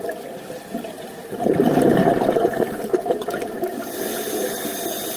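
Scuba diver breathing through a regulator underwater: a gurgling rush of exhaled bubbles about one and a half seconds in, then a hissing inhalation near the end.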